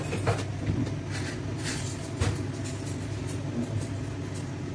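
Hands squeezing and turning wet, marinated raw chicken in an aluminium pot, giving a few soft squelches and clicks, over a steady low mechanical hum from the kitchen.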